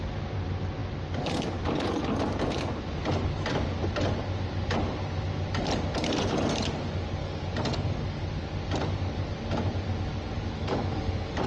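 Tea bag packing machine's cams and linkages clattering over a steady low hum. Sharp mechanical clicks come about once a second, with two spells of rapid, louder clattering, one about a second in and one near the middle.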